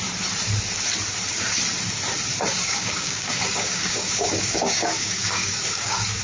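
Wooden spatula stirring thick ground toor dal chutney into its oil tempering in a nonstick frying pan, with faint sizzling and a few light taps and scrapes of the spatula on the pan.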